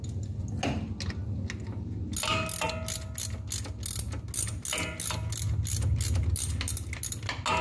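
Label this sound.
ratchet wrench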